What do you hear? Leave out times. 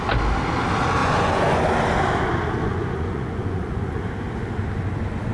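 Car doors opening and shutting, with about five sharp thuds spread over the stretch, over a car engine running steadily.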